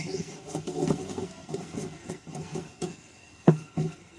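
Coconut coir pieces being pressed and tucked into an aluminium wire frame: rustling and scratching of fibre against wire, with light taps and one sharp knock near the end.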